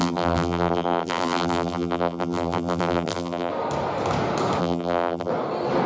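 Volleyballs being hit and bouncing on a wooden sports-hall floor: a string of sharp thumps, irregularly spaced, echoing in the large hall.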